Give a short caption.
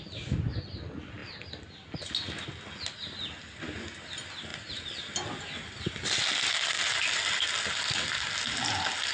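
Sliced onions hitting hot oil in an iron kadhai.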